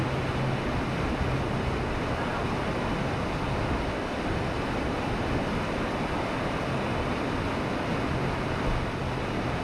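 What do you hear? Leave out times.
Constant rush of churning white water pouring over an artificial sheet-wave bodyboarding machine. It is loud and steady throughout, with a faint low hum under it.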